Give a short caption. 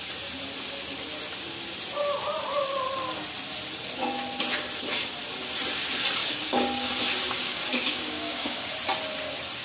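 Green chillies frying in hot oil in a wok, a steady sizzle throughout.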